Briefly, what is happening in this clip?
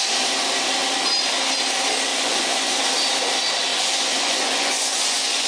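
Steady din of a row of CNC machining centers running on a shop floor.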